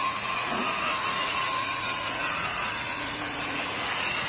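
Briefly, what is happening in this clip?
Electric angle grinder running and grinding steel: a loud, steady high whine.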